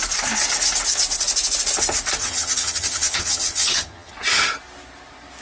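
Small brush scrubbing a circuit board with isopropyl alcohol in rapid back-and-forth strokes, cleaning flux residue off fresh solder joints. The scrubbing stops about four seconds in, followed by one short brushing swish.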